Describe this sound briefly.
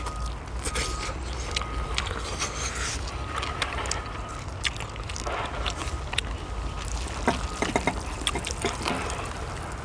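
People eating: close chewing and slurping, with many light clicks of utensils on dishes over a steady low rumble.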